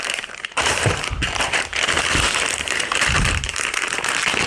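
Clear plastic bags crinkling as hands unwrap and handle master cylinders, a dense crackly rustle with a few soft knocks as parts are set down on cardboard.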